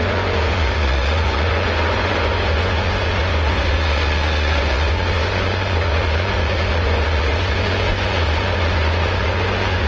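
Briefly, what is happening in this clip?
Diesel engine of a Prentice 210E knuckleboom log loader running at a steady speed: an even, deep hum with no revving or breaks.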